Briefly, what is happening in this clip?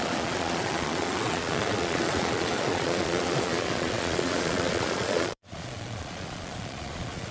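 Mountain stream water rushing and splashing steadily over rocks.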